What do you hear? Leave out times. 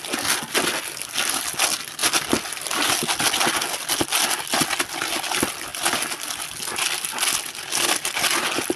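Plastic bag over a hand crinkling as it kneads and stirs grated frozen ice cream mixture in a plastic bowl: irregular rustling with many short crackles.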